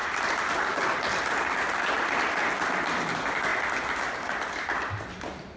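A small audience applauding, a dense patter of handclaps that starts abruptly, holds for about five seconds and dies away near the end.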